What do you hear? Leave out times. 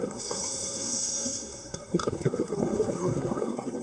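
Scuba diver breathing through an open-circuit regulator underwater.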